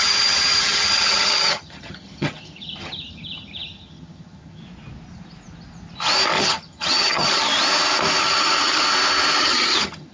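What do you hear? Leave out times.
Power drill driving a fastener into the top of a wooden stair stringer, run in three bursts.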